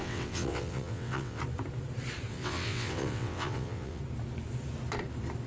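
Small plastic toys being handled: scattered light clicks and taps as tiny figures are picked at and set onto a plastic playset, over a faint low room hum.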